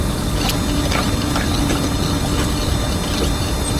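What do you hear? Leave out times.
Steady wash of flowing river water, with a few faint clicks.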